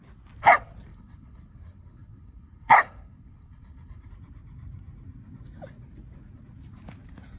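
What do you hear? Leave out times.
Samoyed barking during rough play.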